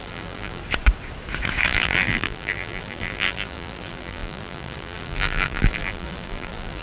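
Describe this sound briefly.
A few sharp knocks and short bursts of rustling clatter, the handling noise of a camera carried while walking, over a quiet background with a faint steady high whine.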